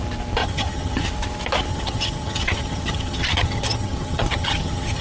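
Light, irregular clicks and taps from small wooden model-kit parts and a glue bottle being handled on a cutting mat, over a faint steady hum.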